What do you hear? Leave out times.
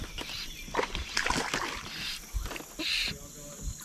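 Water lightly sloshing and splashing, with irregular small knocks, around a kayak.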